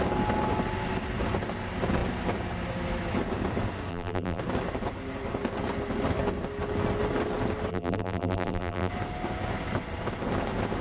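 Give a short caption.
Car engine heard from inside the cabin at speed on a racetrack, its pitch climbing slowly in long pulls over steady road and wind noise.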